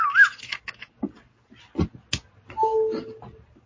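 A laptop with its webcam being handled and repositioned: a few sharp clicks and knocks. A short wavering, whistle-like tone sounds at the start, and a brief steady chime-like tone about three seconds in.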